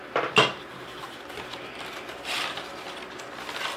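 Reed basket spokes and weaver handled during hand weaving: two sharp clicks near the start, then a soft scraping rustle about two and a half seconds in.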